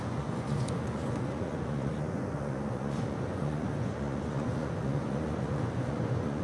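Steady low droning hum over an even background noise, with a few faint clicks.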